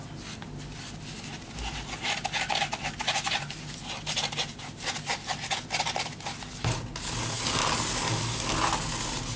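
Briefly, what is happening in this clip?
Gloved hands handling a paper cup of rolled ice cream over a steel ice-cream pan.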